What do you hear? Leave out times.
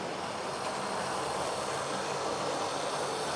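Model train running along the layout's track, a steady rolling noise.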